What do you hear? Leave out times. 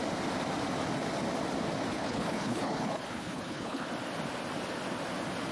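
River rapids rushing over rocks.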